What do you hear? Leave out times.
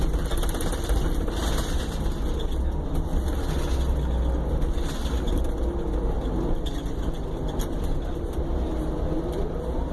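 Steady diesel engine and road noise heard from inside the passenger cabin of a 2015 Prevost coach bus, deep and constant.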